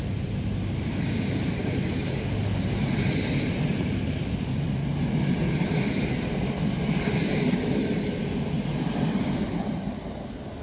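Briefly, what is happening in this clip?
A diesel locomotive's two-tone air horn sounds a series of short blasts.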